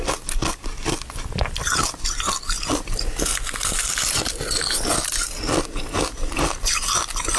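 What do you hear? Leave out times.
Thin, flaky ice being bitten and chewed close to the microphone: a dense, continuous run of crisp crunches and crackles.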